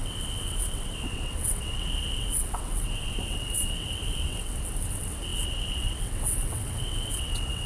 Ellend, Hangfarm, Magyarország - Crickets of the nightfall
High-pitched crickets over mass of crickets sound in a small forest. One can listen to them only on the end of the day.
Dél-Dunántúl, Dunántúl, Magyarország, 6 September 2019